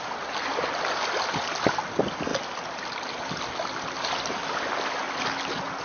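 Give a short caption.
Small wind-driven waves lapping and splashing against the shore and a wooden post.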